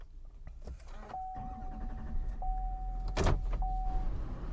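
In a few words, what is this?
pickup truck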